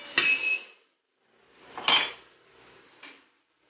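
Kitchenware clinking and knocking: bowls and utensils being handled and set down. Two knocks come near the start, the second ringing briefly. A third comes about two seconds in, and fainter taps follow near the end.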